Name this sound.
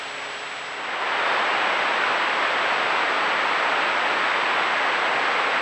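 microphone hiss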